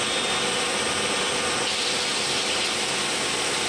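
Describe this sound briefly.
Edge belt sander running, its abrasive belt sanding the edge of a plywood tabletop: a steady rushing noise with a faint hum. The sound changes abruptly a few times.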